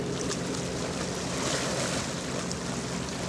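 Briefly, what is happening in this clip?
Legend-class Coast Guard cutter passing under way, its engines giving a steady low hum under a continuous wash of wind and water noise.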